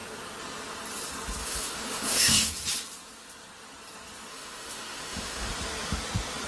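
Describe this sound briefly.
Vacuum cleaner hose sucking up a pile of coins, plastic beads, glitter stars and grit off a carpet.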